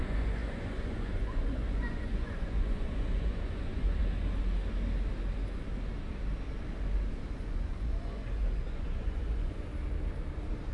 Brussels, Gare du Nord / Noordstation.